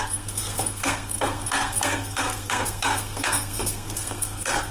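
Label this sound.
spoon in pot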